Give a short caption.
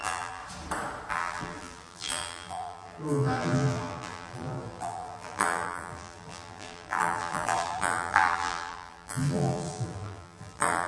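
Table tennis rallies: balls clicking off the bats and bouncing on the tables in quick, irregular runs, with rallies going on at more than one table at once. Voices come in now and then.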